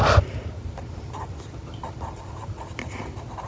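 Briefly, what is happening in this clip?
Pen scratching faintly on lined notebook paper as words are written out by hand.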